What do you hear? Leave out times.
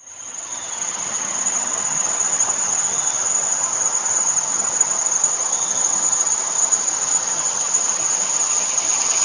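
Chorus of insects trilling steadily at a high pitch, cricket-like.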